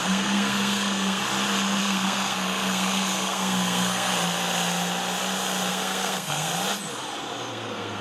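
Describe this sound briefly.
Turbocharged diesel engine of a John Deere 4560 pro stock pulling tractor running flat out under load as it drags a weight-transfer sled.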